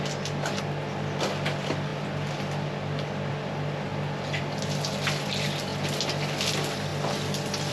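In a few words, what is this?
garden hose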